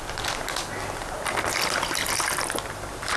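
Thin plastic zipper bag crinkling and rustling as milk is poured into it, with faint clicks of handling.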